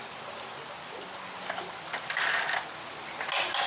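Rusty pressed-steel Tonka toy truck being handled and tilted, a brief rustle about two seconds in, then about five quick metallic clacks near the end as its loose parts rattle. A creek runs steadily underneath.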